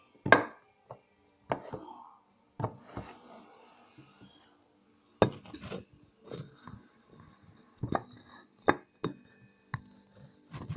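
Irregular short knocks, clicks and light clatters of hard objects, about fifteen spread through, each with a little ringing; the loudest comes about half a second in.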